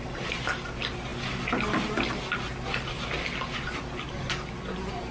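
Close-miked eating mouth sounds: a string of short wet clicks and smacks from chewing and the lips, with a short denser patch about a second in.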